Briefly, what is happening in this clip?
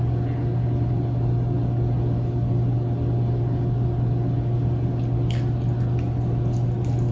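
A steady low hum with a few faint wet clicks and smacks from handling and eating a piece of rotisserie chicken coated in cheese sauce.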